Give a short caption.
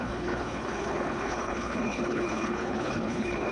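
Compact Kubota tractor's diesel engine running steadily, heard from the operator's seat while hauling a loader bucket of gravel.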